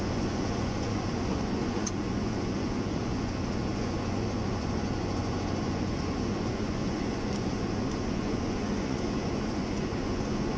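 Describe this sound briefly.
A vehicle driving along at a steady speed: a constant low engine hum under an even wash of road and tyre noise.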